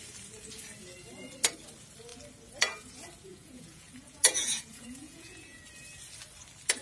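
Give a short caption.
Food sizzling in hot oil in a pan while it is stirred with a spoon.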